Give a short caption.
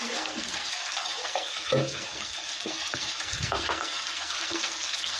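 Chicken sambar simmering in an aluminium pot on the stove, a steady hiss.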